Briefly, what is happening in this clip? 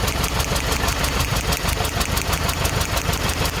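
Volkswagen Golf petrol engine idling with a steady, even pulse, running on three cylinders: one cylinder is dead for lack of spark, which the mechanic puts down to a damaged ignition coil.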